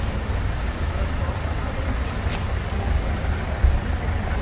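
An insect trilling steadily on one high pitch, over a low rumble of microphone noise that swells briefly near the four-second mark.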